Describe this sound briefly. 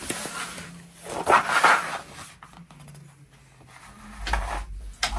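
Pages of a paper instruction manual being leafed through by hand: soft rustles and page flips.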